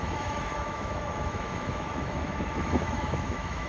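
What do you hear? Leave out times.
Jet engines of a taxiing Boeing 767-300ER running at low power: a steady whine over a continuous rumble.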